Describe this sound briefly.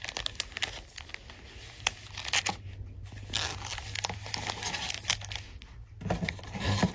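Crinkling of shiny foil-plastic trading-card pack wrappers as the packs are pulled out of a cardboard box and shuffled by hand, in irregular crackly bursts with short pauses.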